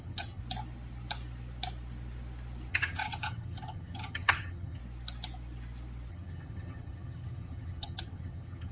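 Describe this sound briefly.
Irregular clicks of a computer mouse and keyboard: single sharp clicks with a few short bursts of clatter, over a faint steady hum and a thin high whine.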